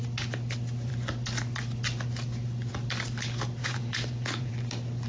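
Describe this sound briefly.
A deck of oracle cards being shuffled by hand, with irregular sharp snaps and taps of the cards, a few of them louder. A steady low hum runs underneath.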